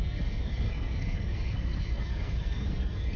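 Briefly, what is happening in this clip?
Baitcasting reel being cranked fast.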